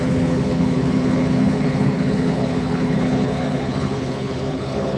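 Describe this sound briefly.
Twin-turboprop Beechcraft King Air's engines running as the plane taxis off the apron: a steady propeller and turbine drone with a thin high whine.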